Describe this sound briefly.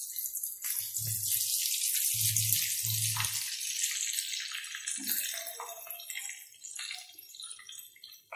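Batter-coated potato balls (aloo bada) deep-frying in hot oil in a kadhai.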